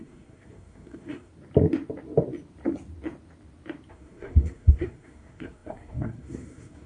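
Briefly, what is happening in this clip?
Close mouth sounds of a person chewing dry edible chalk.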